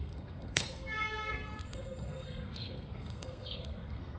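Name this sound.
bird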